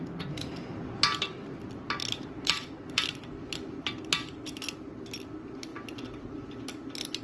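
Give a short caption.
Irregular metallic clicks and clinks of hand tools working a sheet metal screw into a Ford FE engine block, over a steady low hum.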